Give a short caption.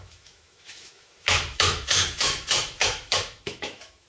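Mallet striking a spanner to break loose the tight 19 mm brake caliper bolts on a VW T25 (T3) bus front hub: several bursts of sharp metallic knocks.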